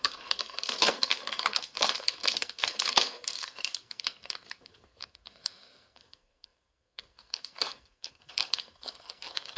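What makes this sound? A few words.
plastic packaging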